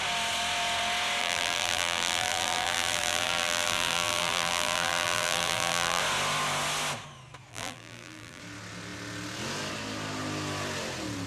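Mud truck engine running hard at high revs, its pitch wavering, until it cuts off abruptly about six and a half seconds in. A second mud truck's engine then revs up and down in sweeping rises and falls as it churns through mud.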